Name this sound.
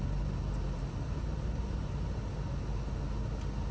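jeep engine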